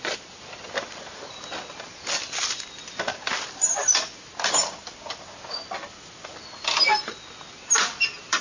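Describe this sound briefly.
Handling noise from a steel folding fire pit being slid out of its canvas case and set up: scattered rustles of canvas and light metal clinks and taps, irregular and close.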